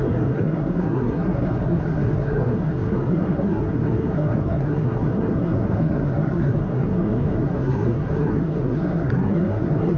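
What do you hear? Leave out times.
Steady cabin roar of a Boeing 737-800 in flight, the hum of its CFM56 turbofan engines and the rush of air past the fuselage heard from inside the passenger cabin. A deep, even noise that holds at the same level throughout.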